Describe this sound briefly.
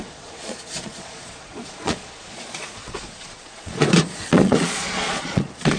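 Irregular knocks, clicks and bumps of a folding caravan's wooden overhead cupboard and wall panels being handled and fitted into place, with rustling between.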